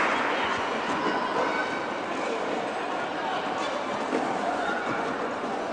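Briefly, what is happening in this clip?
Sports hall crowd noise during a roller derby jam: a steady murmur of spectators and skaters on the track that gradually grows quieter.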